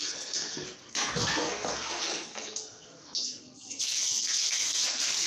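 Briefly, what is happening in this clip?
Water splashing in a basin as a wet kitten is washed by hand.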